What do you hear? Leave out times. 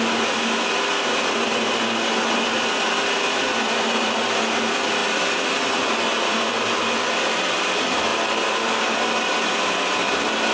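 Hyupshin Drill Master gantry drilling machine at work, its spindle head running under a spray of coolant: a loud, steady mechanical whir with several steady tones through it.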